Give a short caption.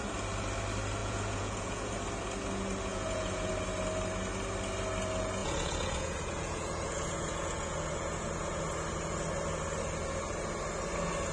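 Diesel tractor engines running under load, with a whine that wavers in pitch.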